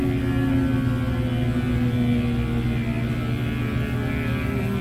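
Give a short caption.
Small electric pet paw trimmer running with a steady hum while it trims the fur between a dog's paw pads, with a few higher tones that slowly sink in pitch.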